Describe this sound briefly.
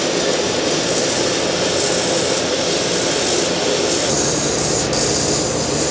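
Wire-feed (MIG) welding arc running steadily on thick steel plate.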